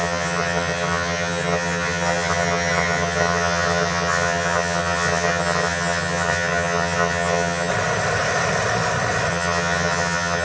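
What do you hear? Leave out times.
Potato sticks deep-frying in a large iron wok of bubbling oil, under a loud, steady low rumble that does not change.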